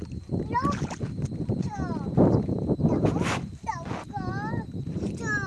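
Wet mud splashing and sloshing as a child moves sticks and body through a flooded paddy, with a child's voice giving several short calls that swoop up and down in pitch.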